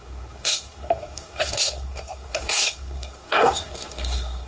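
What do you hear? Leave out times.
The small blade of a Victorinox Swiss Army knife scraping and scoring around the thin aluminium wall of a drink can, in repeated rasping strokes. These give way to sharp clicks and a dense run of rapid scratching as the blade cuts the bottom of the can free.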